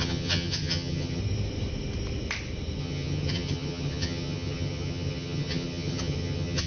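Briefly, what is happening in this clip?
Scattered light clicks and taps of a plastic toy truck being handled, its ramp and frame parts knocking, over a steady low hum.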